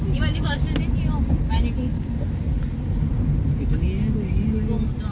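Steady low rumble of a car driving, heard from inside the cabin, with brief snatches of voices.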